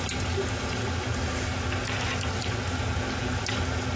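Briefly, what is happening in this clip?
Chicken karaage deep-frying in a pot of hot oil: a steady sizzle with scattered crackles and pops.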